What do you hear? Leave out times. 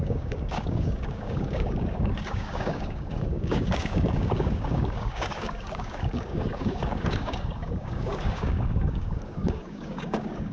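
Wind buffeting the microphone aboard a boat, with scattered knocks and clatter throughout.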